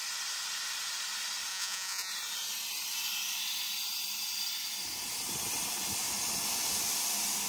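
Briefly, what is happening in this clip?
A steady low rumble.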